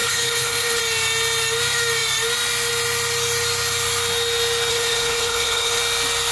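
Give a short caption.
Dremel rotary tool driving a burr through a flex shaft, grinding into wood with a steady high motor whine whose pitch wavers and dips as the burr bites.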